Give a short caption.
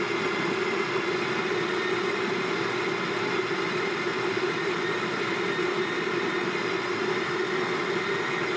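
Bodum Bistro electric conical burr coffee grinder running steadily, grinding coffee beans: an even motor whir with a steady hum.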